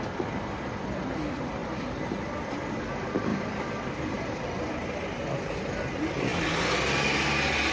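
Street traffic noise, with a motor vehicle passing close by: its engine rumble and tyre noise swell from about six and a half seconds in, peak about a second later and ease off a little near the end.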